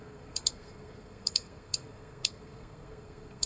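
Computer mouse clicking: about seven short, sharp clicks spaced irregularly, two of them coming in quick pairs.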